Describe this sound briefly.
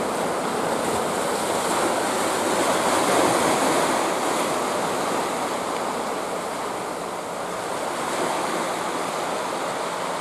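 Sea surf washing onto a rocky shore: a steady rushing wash that swells louder now and then as waves break.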